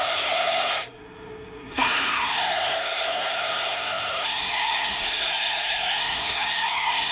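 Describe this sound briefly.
Powered belt file running and sanding a metal bracket clamped in a vise, a steady grinding with a wavering pitch.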